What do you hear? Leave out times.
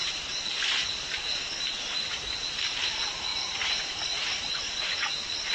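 Tropical forest insect chorus: a steady high-pitched whine with pulsing trills above it. Scattered short clicks and scuffs come through it.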